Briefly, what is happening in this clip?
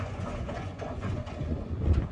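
Diesel engine of heavy earthmoving machinery running, with repeated clanks and knocks throughout.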